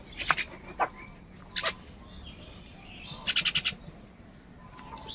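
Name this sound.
crow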